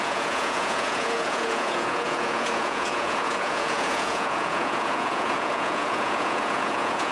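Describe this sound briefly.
Amphibious excavator's diesel engine running steadily under load as its boom holds a lifted machine, with a faint hydraulic whine that comes and goes.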